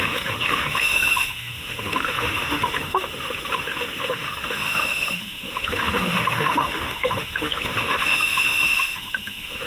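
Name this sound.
diver bubbles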